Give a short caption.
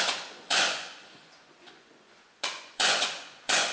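Small hammer striking a steel punch set against a Walther PPQ M2 pistol on a wooden block, knocking a part out during detail disassembly: about a dozen sharp metallic taps, each with a short ring. They come in a quick run.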